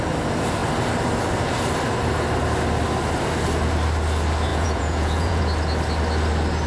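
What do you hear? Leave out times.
Norfolk Southern diesel freight locomotives and their train rolling across a stone arch bridge.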